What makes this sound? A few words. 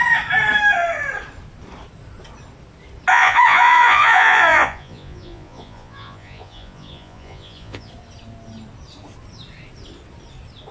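animal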